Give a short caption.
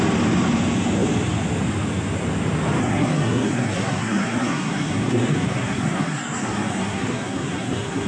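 Steady rumbling noise of a passenger train running, swelling and easing slightly, with no clear engine note.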